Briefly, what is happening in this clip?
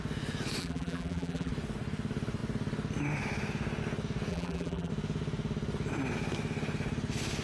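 An engine running steadily with a low, evenly pulsing drone, broken by a few brief rustles.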